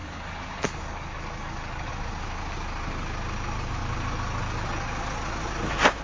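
JCB backhoe loader's diesel engine running steadily as the machine drives slowly along a paved street. A short sharp knock comes about half a second in, and a louder one near the end.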